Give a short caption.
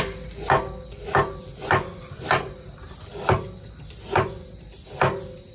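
Large kitchen knife slicing fresh bamboo shoots, each stroke striking a wooden cutting board.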